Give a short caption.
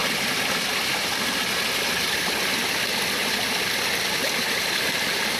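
Small mountain stream running over rocks and splashing down little cascades into a pool: a steady rush of water.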